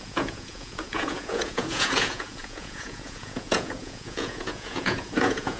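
Irregular light clicks and knocks of the plastic housing of a gas boiler's electrical control box being handled, with the strongest knocks about one and a half seconds in and about three and a half seconds in.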